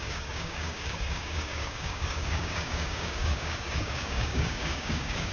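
Water-powered blast machinery: a large water wheel turning and its piston going up and down. It makes a steady, gentle mix of mechanical and water noise over a wavering low rumble.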